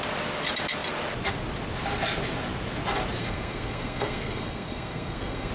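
Scattered light clicks and taps, the loudest pair about a second in: hand tools and metal parts being handled at a bicycle's rear wheel.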